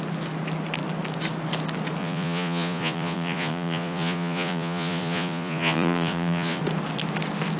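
Red-winged blackbirds pecking and stepping among dry sunflower seed hulls: scattered light clicks and pattering at irregular intervals, with a louder rustle about five and a half seconds in.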